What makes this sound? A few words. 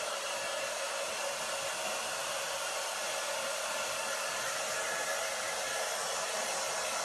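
hair dryer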